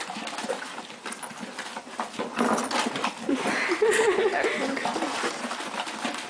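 A horse eating feed from a plastic bucket: crunching and munching, with its muzzle knocking and scraping against the bucket in an irregular run of sharp clicks and knocks.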